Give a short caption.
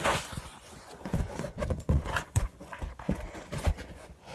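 Handling noise from a phone held right against the microphone: fingers and fabric rubbing.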